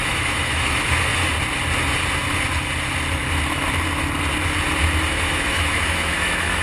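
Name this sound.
motorcycle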